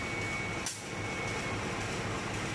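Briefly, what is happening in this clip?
Diesel locomotive engine idling steadily, a deep even hum.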